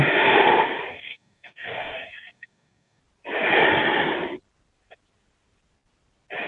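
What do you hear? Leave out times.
Heavy breathing of a person holding a deep yoga lunge with a twist.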